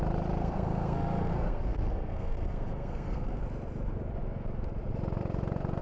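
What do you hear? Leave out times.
Go-kart engine heard from the driver's seat, rising and falling with the throttle.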